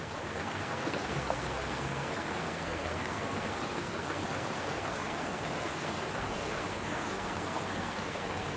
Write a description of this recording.
The sound of water streams, Zoom H4n+Rode NT4(soundmap 20120625-47 )